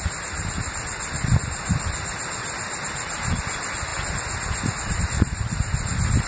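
Uneven low gusts of wind buffeting the microphone, over a steady, high-pitched, rapidly pulsing insect trill.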